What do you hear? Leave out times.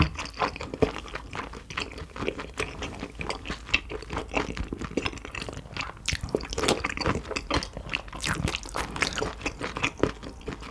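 Close-miked eating: a person chewing and biting food in a steady, irregular run of wet crunches and mouth clicks.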